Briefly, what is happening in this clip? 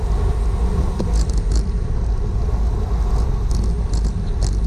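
Wind buffeting a GoPro's microphone on a bike in a criterium race: a loud, steady low rumble, with scattered sharp clicks throughout.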